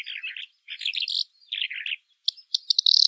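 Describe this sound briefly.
Calandra lark singing: a long, high-pitched run of fast, varied chirps, trills and buzzy notes, broken by a few short pauses.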